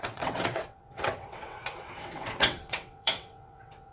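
A VHS cassette is pushed into the front-loading slot of a Victor BR-8600 VCR and drawn in by the loading mechanism. There is a run of plastic clicks and rattles, then two sharp clunks about two and a half and three and a quarter seconds in, and one last click near the end.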